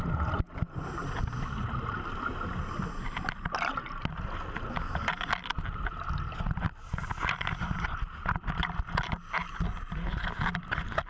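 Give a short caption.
Underwater sound of a scuba diver breathing: exhaled bubbles gurgling past the camera, over a continuous low rumble with frequent knocks and clicks from the handheld camera housing being moved.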